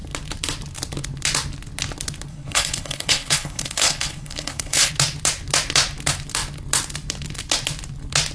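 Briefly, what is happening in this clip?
Fire crackling: many sharp, irregular pops and snaps, some in quick clusters, over a low steady rumble.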